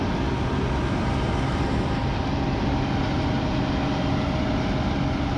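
Heavy farm machinery running steadily under harvest: a continuous engine drone with a steady hum.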